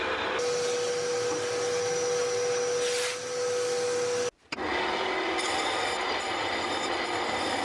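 Metal lathe running and cutting a large metal tube: a steady scraping of the tool on the metal over the machine's hum, with a steady whine for a few seconds. The sound cuts out for a moment about four and a half seconds in, then the lathe carries on.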